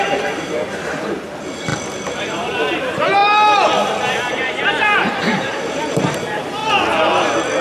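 Footballers shouting to each other across the pitch: several short calls, the longest and loudest about three and a half seconds in. A single sharp thump comes near the end.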